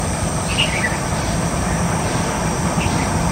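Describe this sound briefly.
Outdoor insect chirping, short pulses repeating in pairs throughout.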